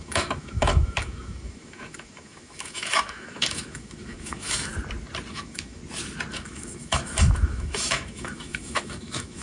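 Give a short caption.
Small plastic parts of a 1/24-scale RC crawler being handled and fitted together: scattered light clicks and scrapes as the plastic body is snapped back onto the chassis, with a few soft thumps.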